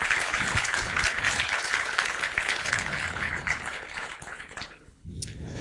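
Audience applauding, a dense run of many hands clapping that thins out and dies away about four and a half seconds in.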